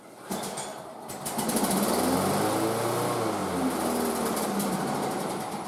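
Push lawn mower's small engine pull-started about half a second in: it catches, speeds up, then slows and dies away near the end. The owner puts the poor running down to a carburettor needing work; the engine runs without vibration on its freshly straightened crankshaft.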